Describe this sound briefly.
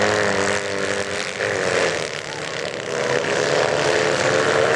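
Several kartcross karts with Citroën 2CV 602 cc air-cooled flat-twin engines racing together on a dirt track.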